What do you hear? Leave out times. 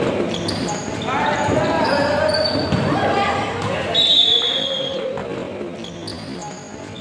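Players and onlookers shouting during a futsal match in a large hall, with the hollow thuds of the ball being kicked and bouncing on the hard court.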